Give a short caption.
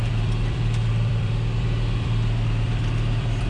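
John Deere 8100 tractor's six-cylinder diesel engine running steadily under load while pulling a disc cultivator, heard from inside the closed cab as an even, low drone.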